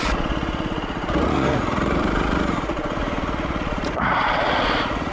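Aprilia RS 125's single-cylinder four-stroke engine running at low speed, with a short throttle blip about a second in that rises and falls in pitch. A sharp click with a quick falling sweep comes near the end.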